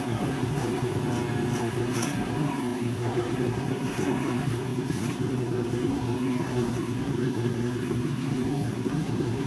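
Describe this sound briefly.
Electric hair clippers running steadily, their motor buzzing close by as they cut along the side and back of the head.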